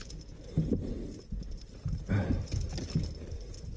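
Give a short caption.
Irregular knocks and thumps on a bass boat's deck as people move about and handle gear, with a few sharp clicks.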